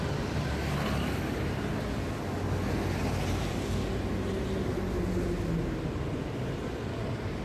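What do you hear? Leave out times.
Road traffic on a wet street: cars and small goods vehicles driving past one after another, with tyre noise off the wet surface.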